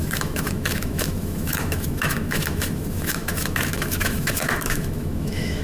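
Tarot cards being shuffled and handled while clarifier cards are drawn: a run of irregular short snaps and flicks over a low steady hum.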